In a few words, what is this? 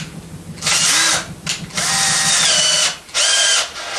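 cordless drill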